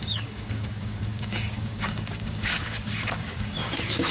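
Light clicks and rustles of close handling over a steady low hum, with a few short, high, falling bird chirps near the start and again near the end. A louder rustle comes just before the end.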